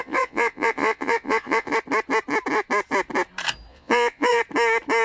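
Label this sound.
duck call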